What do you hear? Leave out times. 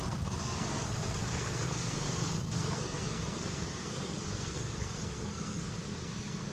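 Steady low hum of a running motor engine, shifting a little in pitch now and then.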